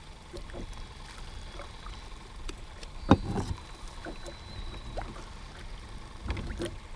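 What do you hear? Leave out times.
Small waves lapping against the plastic hull of a Vibe Sea Ghost 130 fishing kayak, over a steady low rumble, with scattered small knocks of gear against the hull.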